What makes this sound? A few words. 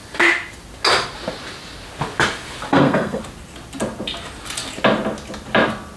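metal parts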